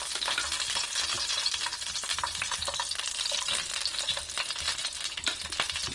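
Tomato wedges frying in hot extra virgin olive oil in a nonstick pan, a steady fine sizzle and crackle, with a few sharper clicks as metal tongs move the pieces.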